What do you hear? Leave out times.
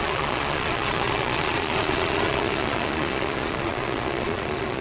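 Diesel engine of a MAN KAT military truck running steadily as it moves off at low speed.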